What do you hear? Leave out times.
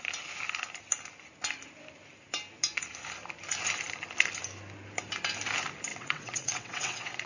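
Roasted peanut pieces rattling and scraping against a stainless steel bowl as a hand tosses and mixes them with peanut powder and chopped dates: an uneven run of small clicks and rustling.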